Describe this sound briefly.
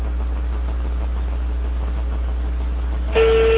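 Telephone ringback tone.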